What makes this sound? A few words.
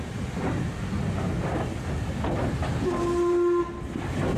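steam locomotive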